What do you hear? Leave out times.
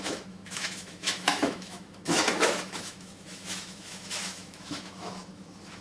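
Hands handling small replacement UPS batteries and their cardboard box: irregular knocks and clicks.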